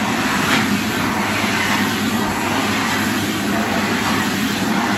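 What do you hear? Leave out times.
Upright vacuum cleaner running steadily, its hose and tool working carpeted stairs.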